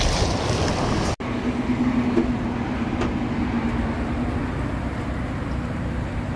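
Surf washing and wind on the microphone, cut off abruptly about one and a half seconds in, followed by a steady low hum over outdoor noise.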